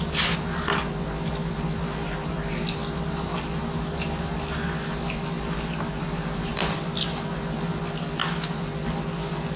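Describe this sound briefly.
Close-miked eating by hand: a person chewing and working rice and meat with bare fingers on a wooden board, with a few sharp clicks.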